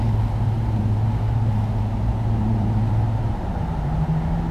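An engine running steadily with a low hum that steps up in pitch about three and a half seconds in.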